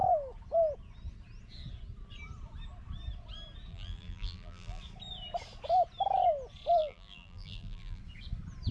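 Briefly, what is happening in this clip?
Spotted dove cooing.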